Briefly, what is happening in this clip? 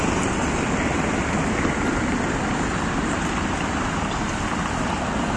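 Steady traffic noise from cars on a busy city roundabout, with some wind on the microphone.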